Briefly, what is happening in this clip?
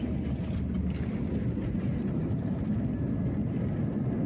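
Airbus A320 cabin noise heard from a window seat over the wing during landing.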